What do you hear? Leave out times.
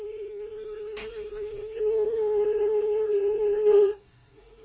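Steady single-pitch audio tone from the Uniden 2020 transceiver's speaker: the signal generator's carrier being received while the set is aligned.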